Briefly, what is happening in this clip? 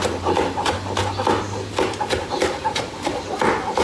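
Chef's knife dicing bell peppers on a thin plastic cutting mat: quick, irregular taps of the blade striking the board.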